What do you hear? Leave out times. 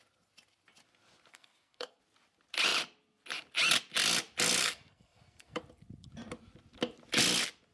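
A handheld power tool running lug nuts onto a truck wheel's studs in short bursts. There are about a dozen bursts in clusters of two to four, with metal clatter between them.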